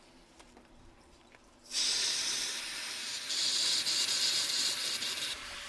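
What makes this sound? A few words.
garden hose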